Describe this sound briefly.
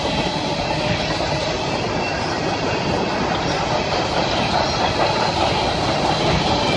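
Empty coal hopper cars of a long CSX freight train rolling past, their steel wheels running on the rails in a steady rumble.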